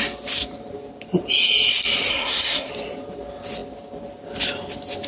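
Chrome Zippo lighters being handled: a few sharp metal clicks and taps, and a rough hiss lasting about a second a little after a second in.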